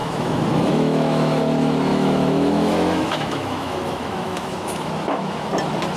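Street traffic noise, with a vehicle engine running steadily for a couple of seconds early in the stretch. Sharp clinks of a spoon and glassware about three seconds in, and a louder one about five seconds in.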